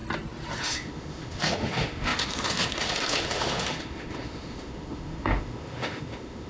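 Metal palette knife clicking and scraping against the metal base disc of a cake pan as it is worked under a cheesecake: a few light clicks, a busy run of small clicks and scrapes in the middle, then one sharper knock about five and a half seconds in.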